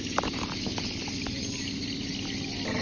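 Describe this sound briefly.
Steady high-pitched drone of insects, such as cicadas or crickets.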